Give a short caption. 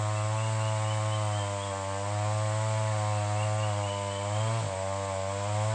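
Chainsaw engine running.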